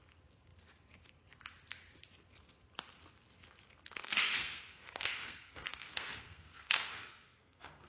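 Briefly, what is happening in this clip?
Hands squeezing and stretching black-tinted clear slime, making irregular sticky crackles and pops.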